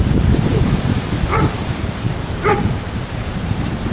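A dog barks twice, about a second apart, over a steady low rumble of wind on the microphone.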